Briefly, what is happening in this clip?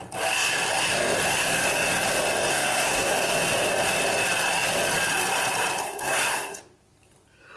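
Straight-stitch sewing machine running as it stitches a seam through blouse fabric.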